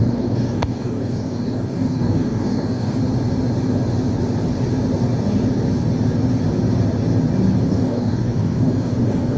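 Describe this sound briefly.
Steady low rumble of vehicle engines with a constant low hum and no distinct events.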